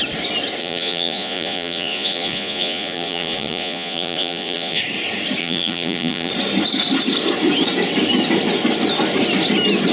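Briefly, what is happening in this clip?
Birds chirping over steady outdoor background noise.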